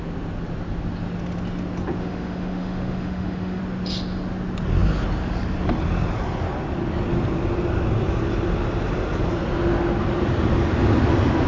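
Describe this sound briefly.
Street and traffic noise heard from a moving bicycle.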